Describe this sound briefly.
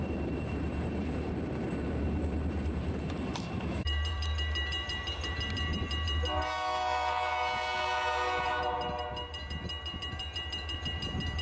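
Freight train's diesel locomotives passing, the air horn sounding a long blast, a short one and another long one over a steady low rumble.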